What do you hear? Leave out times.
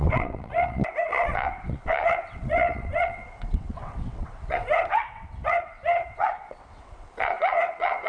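A pack of dogs barking and yipping over one another in quick runs.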